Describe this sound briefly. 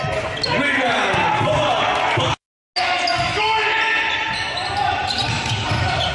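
Live game sound in a high school gymnasium: a basketball bouncing on the hardwood court, with crowd and players' voices echoing in the large hall.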